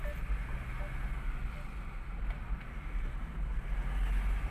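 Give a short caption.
Car driving, heard from inside the cabin: a steady low engine and tyre rumble on the road.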